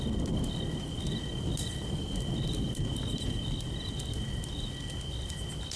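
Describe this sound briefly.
Campfire crackling with scattered sharp pops over a steady low rumble, and insects chirping in a steady high trill with evenly pulsing chirps.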